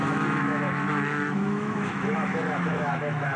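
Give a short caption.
A pack of folkrace cars racing on the circuit, several engines revving up and down and shifting over one another.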